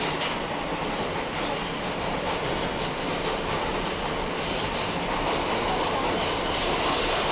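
New York City subway E train car running in the tunnel, heard from inside the car by the end doors: a steady rumble with the wheels clicking over rail joints. The sound grows louder about two-thirds of the way through.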